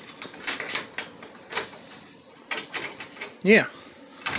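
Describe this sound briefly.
Irregular light metal clicks and knocks from a removable steel winch post being handled in its square-tube sleeve on a trailer tongue.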